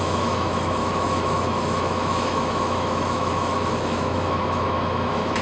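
Whiteboard eraser rubbing across the board in quick repeated strokes, wiping off marker writing, over a steady hum.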